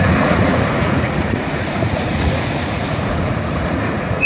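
Sea surf breaking and washing onto a sandy beach, with wind buffeting the microphone. Near the end a short, loud, high-pitched steady tone like a whistle or beep sounds for about half a second.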